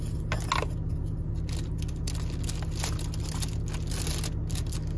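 Car cabin noise, a steady low rumble from the road and engine, with scattered rustling and clicks over it.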